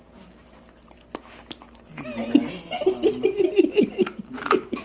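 Dachshund chewing on a crispy pork leg, with a couple of sharp clicks of teeth on bone in the first two seconds. From about two seconds in, a person laughs in quick rhythmic pulses, louder than the chewing.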